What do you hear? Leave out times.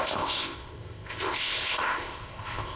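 Pages of a hardcover picture book being flipped by hand.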